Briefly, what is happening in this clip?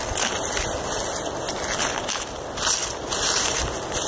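Hands pressing and firming loose clayey soil around a palm seedling: scattered soft crunches and crackles of crumbling earth over a steady faint background noise.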